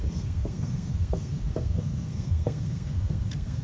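Handwriting on a board: light, irregular scratching strokes and small taps as a value is written out, over a low room rumble.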